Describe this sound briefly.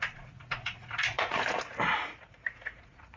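Handling noise from hands working a plastic drain funnel and nitrile gloves.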